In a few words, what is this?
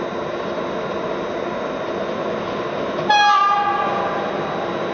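train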